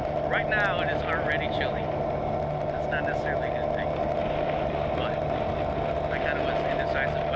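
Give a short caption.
Benelli TRK 502's parallel-twin engine and exhaust running at a steady cruise, a constant engine drone that holds one pitch throughout, under wind noise on the microphone.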